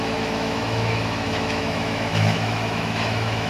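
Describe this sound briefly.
Walking excavator's diesel engine running steadily while its hydraulic breaker hammers at a concrete road surface.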